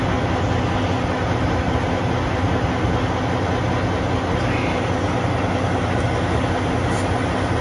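Steady hiss of compressed air from a glad-hands air hose chuck held on a truck tire valve, over a low steady hum.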